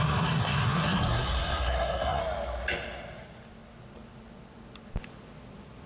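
Milling machine with its end mill in a freshly cut key slot in a steel hub: the motor runs steadily, then is switched off and its whine falls in pitch as the spindle winds down, followed by a sharp click.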